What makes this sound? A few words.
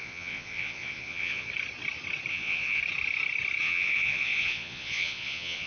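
animal calls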